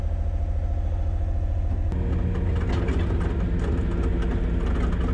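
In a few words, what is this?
excavator engine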